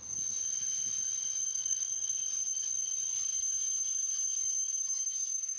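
Steam whistle of the Ol49 steam locomotive blowing one long, steady, high-pitched blast of about six seconds, starting about half a second in and cutting off sharply near the end.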